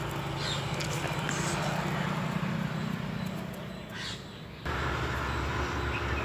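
Outdoor background sound: a steady low hum with birds calling, among them a crow cawing. The sound dips about four seconds in and comes back abruptly just before five seconds.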